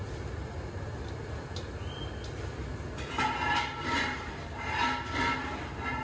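Steady low rumble of road traffic, with several short pitched sounds over it in the second half, the loudest of them a little after halfway.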